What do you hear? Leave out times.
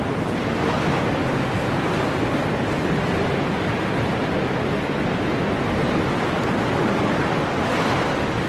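Steady rushing water noise heard through a submerged camera, swelling louder a few times.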